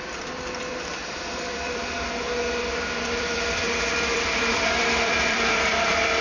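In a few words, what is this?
freight train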